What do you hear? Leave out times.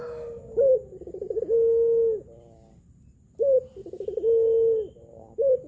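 Pelung-type ringneck dove (Barbary dove) cooing.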